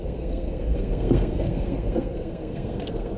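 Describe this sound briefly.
Car being driven hard around a dirt rallycross course, heard from inside the cabin.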